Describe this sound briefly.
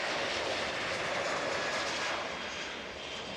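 Jet airliner's engines as it passes at speed along the runway: a dense rush of engine noise with a high whine on top.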